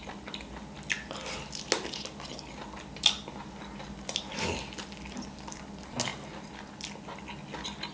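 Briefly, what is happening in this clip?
Close-miked eating sounds: wet chewing, lip smacks and bites into chicken, with fingers working through biryani rice. Short sharp smacks and clicks come at irregular intervals over a faint steady hum.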